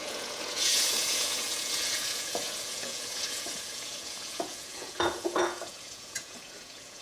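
Browned ground beef sizzling in a stainless steel pot as tomato puree is poured in and stirred with a wooden spoon. The sizzle swells about half a second in and then fades as the sauce cools the pan, with light scraping ticks and two sharp knocks about five and a half seconds in.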